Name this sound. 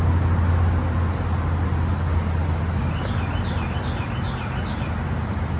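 bird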